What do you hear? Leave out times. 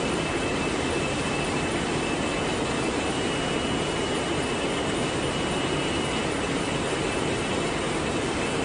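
Steady, loud machine noise: an even rushing hum with a thin high whine, without breaks or separate knocks.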